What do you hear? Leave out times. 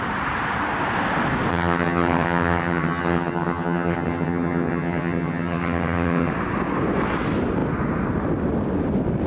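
Airbus A321neo jet airliner flying low over the runway on landing.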